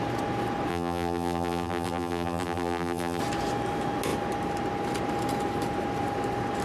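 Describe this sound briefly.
Small screwdriver clicking and ticking as screws are driven back into the opened laptop's metal chassis.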